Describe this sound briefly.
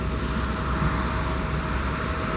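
Electric multiple unit running noise as a Koleje Mazowieckie train pulls away.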